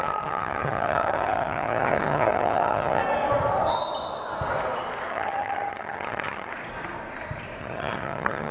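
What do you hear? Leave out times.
Basketball dribbling on a hardwood gym floor during a game, under steady shouting and chatter from players and spectators that echoes in the large gym.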